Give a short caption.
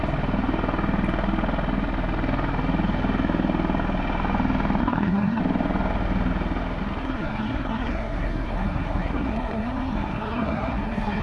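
Bell Boeing V-22 Osprey tiltrotor running on the ground: a steady heavy rotor throb with a turbine whine over it.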